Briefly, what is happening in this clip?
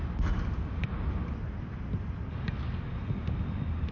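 Football being kicked and struck in training: a handful of sharp thumps at uneven intervals.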